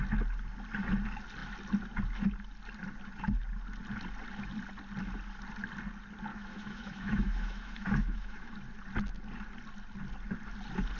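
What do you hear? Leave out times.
Water rushing and splashing against the hull of a small Sabot sailing dinghy moving through choppy water, with wind buffeting the microphone. A loud, continuous wash broken by many small slaps of waves on the hull.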